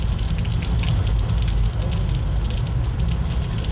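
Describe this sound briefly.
Water running off a roof edge and splashing onto wet paving.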